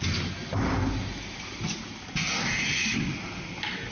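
Pickle being loaded into a stainless steel hopper by hand and with a plastic scoop: a few knocks and thumps against the steel, with a scraping, hissing stretch of about a second around halfway through.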